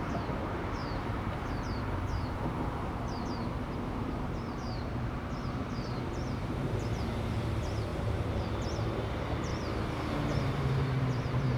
普忠路, Zhongli Dist., Taoyuan City - Next to the tracks
Next to the tracks, wind, Traffic sound, The train runs through, Zoom H2n MS+XY